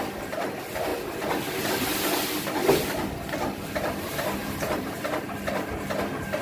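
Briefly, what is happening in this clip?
Electric chaff cutter running with a steady motor hum and a fast, even clatter as its blades chop green fodder for cattle.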